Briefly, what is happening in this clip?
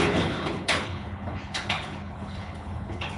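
A large cardboard box being pushed off a metal trolley into the back of a van: a series of knocks and scrapes.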